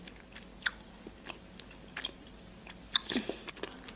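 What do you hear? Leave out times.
Close-up mouth sounds of someone eating sticky cotton candy.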